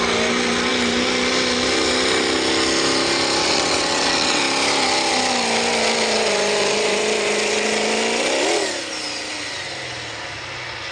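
Diesel Chevrolet Silverado pickup's engine at full throttle pulling a weight-transfer sled, its note steady at first and then slowly pulling down under the growing load. About nine seconds in the throttle is released: the note swoops up briefly and drops away sharply to a much quieter running, with a high whistle falling away.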